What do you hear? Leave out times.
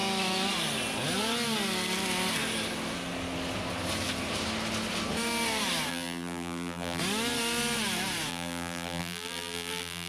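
Two-stroke chainsaw running hard.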